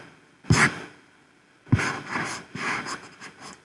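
Two faint clicks from computer input, about a second apart, the second followed by a soft breath; otherwise near silence.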